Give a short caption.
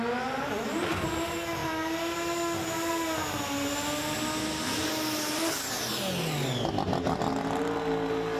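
Twin-turbo Camaro drag car doing a burnout.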